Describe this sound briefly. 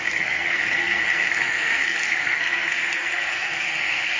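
HO scale Athearn Genesis GP15-1 model diesel locomotive running along the track: the diesel engine sound from its DCC sound decoder's small speaker mixed with the whir of its motor and gears.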